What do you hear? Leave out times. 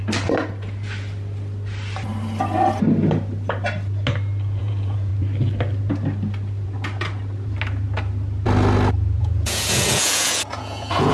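Espresso being made by hand: scattered clicks and knocks of the metal portafilter and tamper on the counter.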